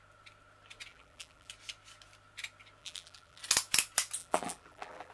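Scattered light clicks, then a cluster of louder sharp clicks and crackles about four seconds in, from hands handling a roll of film-covered diamond painting canvases whose plastic bands have just been cut off.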